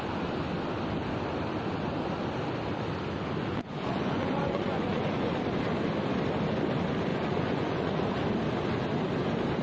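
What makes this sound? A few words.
stream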